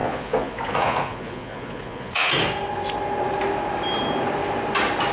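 Light plastic knocks, then one sharp click about two seconds in and a smaller one near the end, as the raised lid and tray cover of an SL200 fully automatic biochemistry analyzer are handled. After the loud click a faint steady hum sets in.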